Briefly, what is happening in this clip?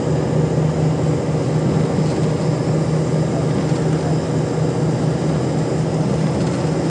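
Coach bus engine and road noise heard inside the passenger cabin while driving: a steady low drone with engine hum.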